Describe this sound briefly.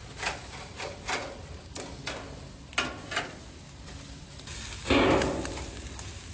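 Heart, liver and kidney kebabs and melted fat sizzling over a hot grill, with frequent crackles and pops and the clink of metal skewers being turned.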